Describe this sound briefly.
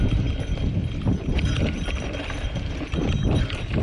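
Mountain bike rolling down a rocky dirt trail: tyres crunching over dirt and stones and the bike rattling over bumps, with rumbling wind on the microphone.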